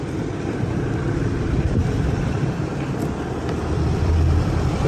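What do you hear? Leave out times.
An engine running.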